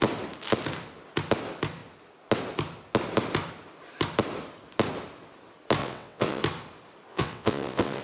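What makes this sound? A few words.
fireworks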